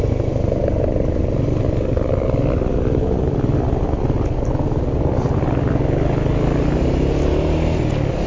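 125 cc motorcycle engine running steadily while riding, heard from on the bike, its pitch rising near the end as it speeds up.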